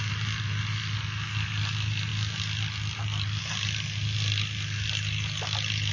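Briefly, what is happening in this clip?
A steady low mechanical hum, like an engine running at a constant speed, under an even high-pitched hiss.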